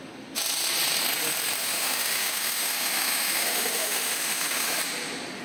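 Robotic wire-fed (MIG-type) arc welding: the arc strikes suddenly about half a second in and runs as a steady hiss for about four and a half seconds before stopping.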